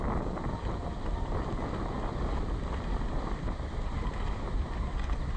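Wind rushing over the microphone of a moving camera, over a steady low vehicle rumble.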